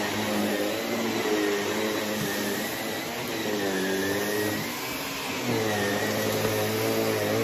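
Shark upright vacuum cleaner running as it is pushed over a rug, its motor whine and humming tones wavering up and down in pitch as the head moves, with a slight dip in loudness about four and a half seconds in.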